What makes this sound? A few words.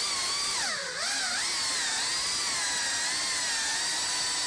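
drone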